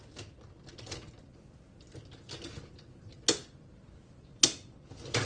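A KitchenAid dishwasher's upper wire dish rack clicking and rattling as it is set on its roller rails and pushed in: light ticks, two sharp clicks about a second apart, then a short rattle as the rack rolls in near the end.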